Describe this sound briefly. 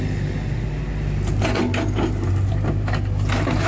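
Tracked excavator's diesel engine running steadily under hydraulic load as it scoops and loads crushed stone into a dump truck.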